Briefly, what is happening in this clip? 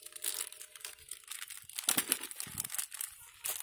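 Plastic packet of granular fertilizer crinkling and crackling in the hands as its sealed top is picked and torn at to open it.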